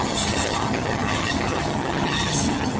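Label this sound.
train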